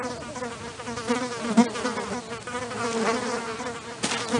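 A swarm of flies buzzing, a steady drone that wavers slightly in pitch.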